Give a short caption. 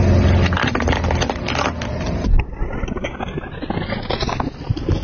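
Small objects crunching and crackling as a slowly rolling car tyre crushes them on asphalt, over a low car rumble.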